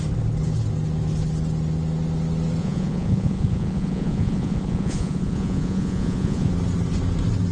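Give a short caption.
Car engine and road noise while driving, a steady low rumble with an engine hum that shifts slightly in pitch, and a few short knocks here and there.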